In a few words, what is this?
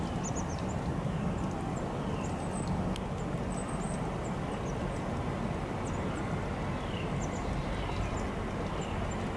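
outdoor ambience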